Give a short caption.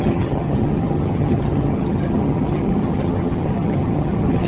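Steady in-flight cabin noise of an Airbus A380 in cruise: an even rush of airflow and engine noise with a faint high whine.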